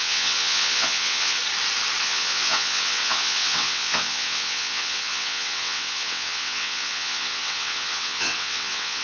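Leftover chicken curry sizzling in a hot frying pan as it is stirred with a metal spoon, the steady sizzle broken by a few light clicks of the spoon against the pan.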